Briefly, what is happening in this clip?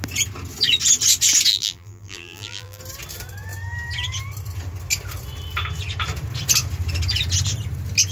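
Lovebirds chirping and squawking in many short, sharp calls, with a steady low rumble underneath.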